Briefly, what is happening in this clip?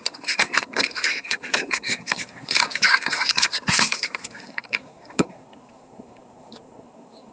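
Handling noise while a display case and ring box are opened.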